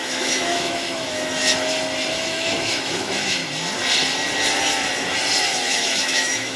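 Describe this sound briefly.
Steady drone of heavy diesel machinery as a gut ship's clamshell grab crane swings and lowers its grab of sand.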